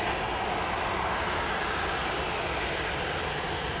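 Boeing 737-800 airliner's CFM56-7B jet engines running steadily as the plane rolls along the runway.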